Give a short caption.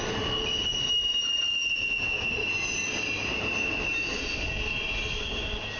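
Norfolk Southern intermodal train of trailers on flat cars rolling past close by, a loud steady rumble of steel wheels on rail.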